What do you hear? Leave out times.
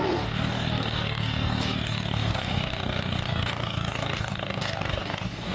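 Tractor engine running steadily, a low hum with a rough noise above it, as the tractor works its way out of a muddy rut.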